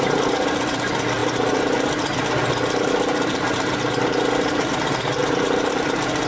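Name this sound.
milling machine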